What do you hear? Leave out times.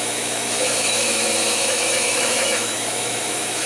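Bench grinder running with a wire wheel scrubbing rust and built-up crud off a brush hog blade bolt: a steady motor hum, with a harsher scratching hiss that swells and eases over and over as the bolt is pressed in and turned against the wheel.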